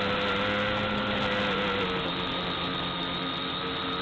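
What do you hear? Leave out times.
Quadcopter's electric motors and propellers buzzing in flight, heard up close from on board.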